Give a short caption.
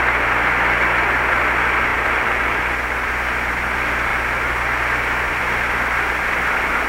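Steady hiss of an open Apollo 11 air-to-ground radio channel, with a low hum underneath and a few faint clicks.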